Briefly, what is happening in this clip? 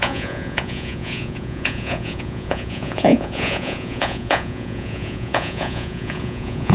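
A marker scratching on paper in short strokes as someone writes, with scattered light taps and clicks, over a faint steady hum.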